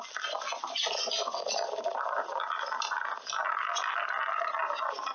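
Indistinct clinks and clatter over a steady background din that grows denser about three and a half seconds in.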